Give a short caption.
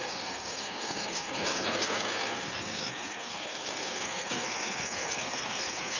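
Steady, even rushing noise of running machinery in the engine compartment of a TEM2 diesel shunting locomotive.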